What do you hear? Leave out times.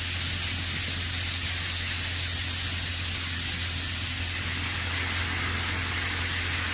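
Tractor-driven grain thresher running: a steady, unbroken low hum with a hiss over it.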